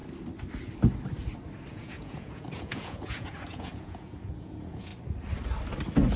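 Handling noise and rustling as a handheld phone is carried across a wooden-floored room. A soft thump comes about a second in, and a heavier thump comes near the end.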